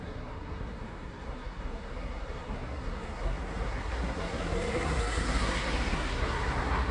Ascolto il tuo cuore, città. I listen to your heart, city. Several chapters **SCROLL DOWN FOR ALL RECORDINGS ** - Morning (far) walk AR with break in the time of COVID19 Soundwalk
"Morning (far) walk AR with break in the time of COVID19" Soundwalk
Chapter CXVIII of Ascolto il tuo cuore, città. I listen to your heart, city
Thursday, July 16th, 2020. Walk to a (former borderline far) destination. Round trip where the two audio files are joined in a single file separated by a silence of 7 seconds.
first path: beginning at 11:13 a.m. end at 11:41 a.m., duration 27’42”
second path: beginning at 11:57 p.m. end al 00:30 p.m., duration 33’00”
Total duration of recording: 01:00:49
As binaural recording is suggested headphones listening.
Both paths are associated with synchronized GPS track recorded in the (kmz, kml, gpx) files downloadable here:
first path:
second path:
Go to Chapter LX, Wednesday, April 29th, 2020: same path and similar hours.